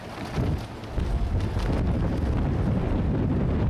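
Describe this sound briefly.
Wind buffeting the camcorder's microphone.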